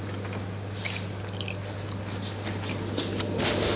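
A person chewing a mouthful of pasta, soft and faint, over a steady low hum, with a brief rustle near the end.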